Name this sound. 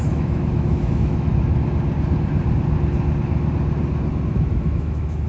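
diesel locomotive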